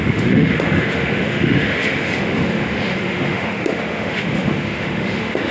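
Tennis rally on a clay court: three sharp pops of ball on racket strings, about one and a half to three seconds apart, over a steady rush of wind.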